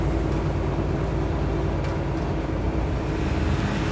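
A single-deck bus's diesel engine and drivetrain running steadily while under way, heard from inside the passenger saloon. A faint high whine rises and falls near the end.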